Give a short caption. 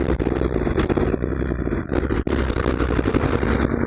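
Superbike engine running at highway cruising speed, heard from the rider's seat under loud wind blast buffeting the camera microphone.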